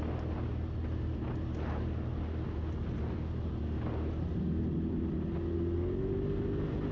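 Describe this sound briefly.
Polaris RZR Turbo side-by-side's turbocharged twin-cylinder engine running steadily at trail speed, heard from the driver's seat.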